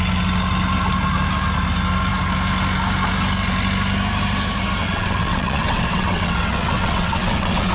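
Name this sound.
diesel engine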